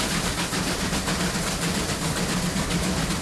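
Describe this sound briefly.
GWR Collett Goods 0-6-0 steam locomotive running along the line, heard from on the engine itself: a steady low rumble with a continuous fine clatter of wheels on the rails and the working motion.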